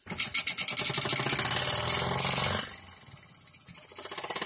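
Mamod model steam traction engine running fast: a quick, even rattling chuff from its cylinder and gearing. It stops about three seconds in and starts again near the end as the control lever is worked.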